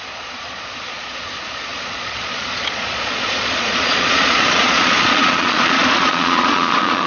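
EP07 electric locomotive hauling a passenger train approaching at speed and passing close by: a rush of wheel-on-rail noise that grows steadily louder and peaks about four and a half seconds in as the locomotive goes past, with a steady whine on top in the second half.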